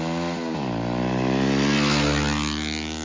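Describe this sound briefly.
Bajaj Pulsar NS125's single-cylinder engine through an aftermarket Akrapovic-style exhaust, accelerating past.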